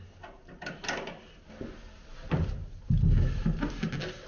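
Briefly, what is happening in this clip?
A ratchet wrench with a socket clicks in quick runs as the last engine mounting bolt is wound out. The clicking thins out later, and there are a couple of louder metallic knocks.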